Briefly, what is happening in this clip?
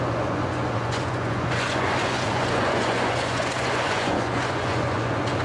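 Komatsu PC360 hydraulic excavator running steadily as its bucket tears into a wood-frame house, with splintering wood and crunching debris that get louder in three spells.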